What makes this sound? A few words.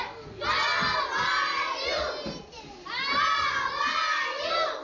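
children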